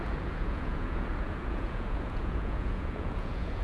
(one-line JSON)
{"title": "cologne, marzellenstr-eigelstein, unterführung", "date": "2008-12-30 14:32:00", "description": "unterführung nachmittags, vorbeifahrende pkws, fahrardfahrer und fußgänger, zugüberfahrt\nsoundmap nrw: social ambiences/ listen to the people - in & outdoor nearfield recordings", "latitude": "50.95", "longitude": "6.96", "altitude": "54", "timezone": "Europe/Berlin"}